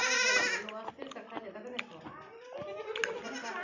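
A goat bleats once at the very start: a short, quavering call. It is followed by quieter low sounds.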